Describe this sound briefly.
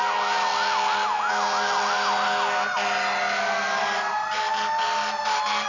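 Several fire apparatus sirens wailing at once, their rising and falling pitches overlapping at different rates.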